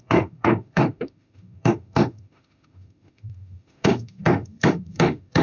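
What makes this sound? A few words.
knife chopping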